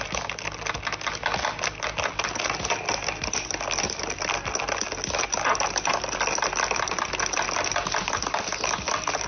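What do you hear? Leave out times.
Metal spoon stirring whipped coffee into milk in a tall glass, clicking rapidly and continuously against the glass.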